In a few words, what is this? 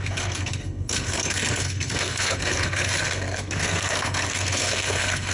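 aluminium foil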